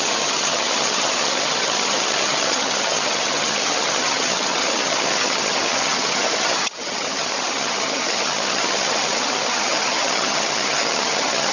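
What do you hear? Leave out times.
Water cascading in small waterfalls over rock: a steady, full rushing.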